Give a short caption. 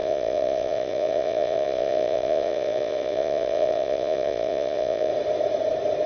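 Handheld gas blowtorch burning with a steady, unbroken jet-flame hiss.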